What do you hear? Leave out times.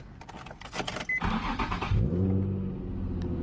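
Nissan 350Z's V6 being started.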